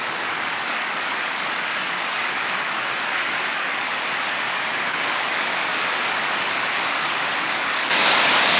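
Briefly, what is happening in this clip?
Rushing water of a rocky mountain creek tumbling over cascades, a steady rush that grows slowly louder.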